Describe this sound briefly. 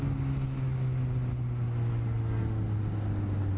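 Honda Hornet motorcycle's inline-four engine heard from the saddle under way.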